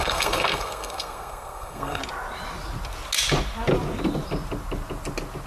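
A Glock 19 firing a single 9mm shot about three seconds in, with a short echo trailing after it. At the start the echo of the previous shot is still dying away.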